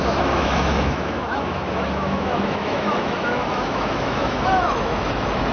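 City street traffic noise with vehicles running, a low engine hum in the first couple of seconds and a high thin squeal near the end, under scattered voices of people around.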